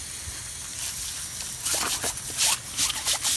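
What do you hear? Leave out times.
A pressurised jet of water hisses and sprays from a low outdoor tap, splashing as a dog bites and laps at the stream.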